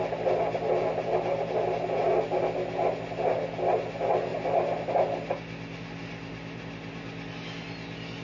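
Ultrasound machine's Doppler audio of a 24-week fetus's blood flow, pulsing rhythmically with each heartbeat. It stops about five and a half seconds in, leaving a steady low hum.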